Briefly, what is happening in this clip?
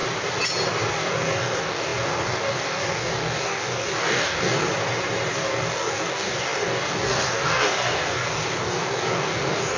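Steady noise of large factory machinery running.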